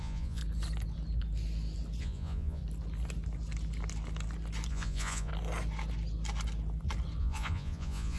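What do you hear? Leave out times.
A cat eating wet food and dry kibble from a plate, with many small crunches and clicks of chewing.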